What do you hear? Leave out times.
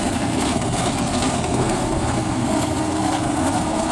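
410 sprint car V8 engines, methanol-burning, running steadily.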